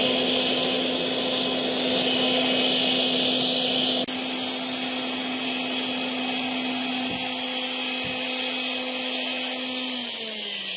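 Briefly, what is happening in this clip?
Propane burner of a homemade gas forge running with a steady rushing noise and a low hum.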